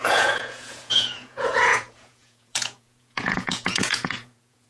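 A cat meowing three or four times in short calls, then a quick run of sharp clicks and knocks about three and a half seconds in, from a hand handling the camera close to the microphone.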